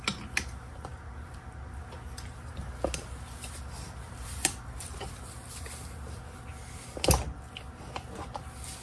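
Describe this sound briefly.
Steel tire spoons clicking, clacking and scraping against the rim of a scooter's rear hub motor as a knobby tire is levered onto it, in irregular bursts.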